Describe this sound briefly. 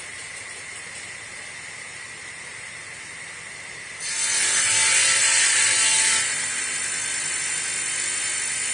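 Sliding table saw running free with a steady whine.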